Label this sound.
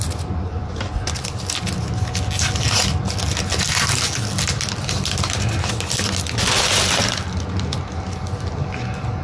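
card pack wrapper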